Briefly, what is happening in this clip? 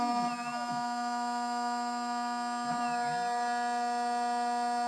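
CNC milling spindle running with a steady whine while the cutter takes a shallow facing pass over an aluminium block.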